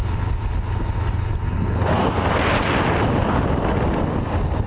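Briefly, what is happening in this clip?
A boat's 90 hp outboard motor running steadily at speed, a constant low drone under heavy wind noise buffeting the microphone.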